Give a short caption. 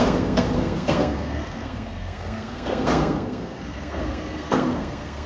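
Garbage truck's engine running and revving, its pitch climbing a few times, with several sudden loud noises from the truck in between.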